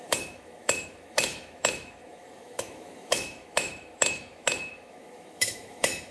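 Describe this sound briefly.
Hand hammer striking a hot square steel bar on an anvil to forge a taper.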